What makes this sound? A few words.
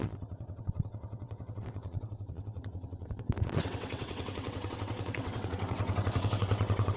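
motorcycle exhaust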